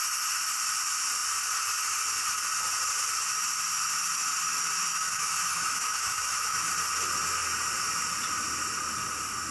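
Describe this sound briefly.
Compressed air venting from the air system of a stopped EH200 electric freight locomotive and its tank-wagon train.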